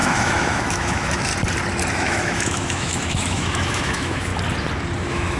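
Water from a stone bubbler fountain running down the stone onto a bed of pebbles: a steady wash of water noise, with two brief clicks about one and three seconds in.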